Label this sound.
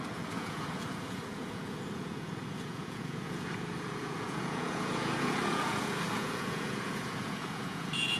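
road traffic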